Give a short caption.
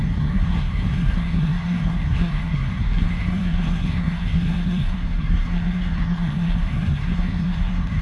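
Harley-Davidson Dyna Fat Bob's V-twin engine running steadily, with no rise or fall in revs.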